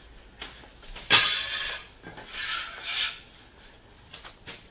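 Kitchen utensil stirring diced apples into thick fritter batter in a glass mixing bowl: wet scraping against the bowl, with two longer rasping strokes in the middle and a few light clicks.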